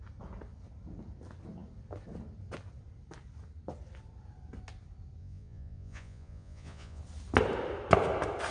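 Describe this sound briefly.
Footsteps crunching on dry dirt and gravel, irregular and faint.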